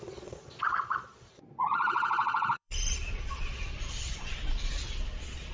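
A roosting colony of flying foxes (fruit bats) chattering and squeaking, which starts abruptly about halfway through. Before it come two short calls and a rapidly pulsed buzzing call of unclear source.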